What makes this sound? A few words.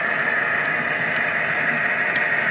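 model train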